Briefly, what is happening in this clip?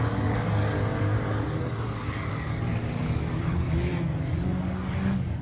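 Streetstock race cars lapping a dirt oval, their engines rising and falling in pitch again and again as they back off into the turns and accelerate out.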